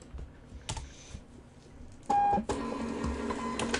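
Computer keyboard keys clicking in scattered strokes, then, a little over two seconds in, a short loud beep followed by a steady buzzing tone that stops just before the end.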